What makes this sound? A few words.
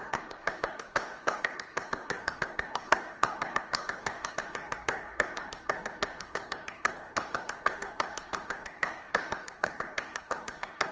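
tapping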